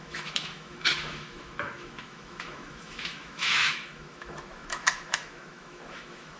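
Scattered light clicks and taps of small hand tools and parts being handled while the milling machine's motor switch is wired up, with a short rasping scrape about three and a half seconds in and a quick run of clicks soon after.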